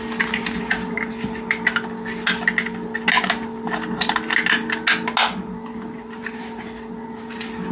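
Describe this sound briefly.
Hard plastic clicks and taps as the 3D-printed pen holder's parts are handled and its cover is pressed onto the base.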